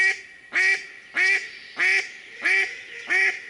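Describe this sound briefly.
A chubaraya decoy hen duck quacking in long series to call in drakes.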